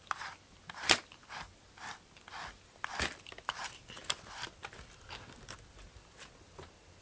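Wire-pin slicker brush with beaded pin tips drawn through a cat's fur: a string of short scratchy rasps, about two a second, thinning out near the end.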